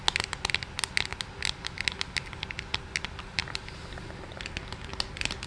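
Long fingernails tapping and scratching on a pink One Size cardboard product box held close to the microphone, in quick, irregular clicks.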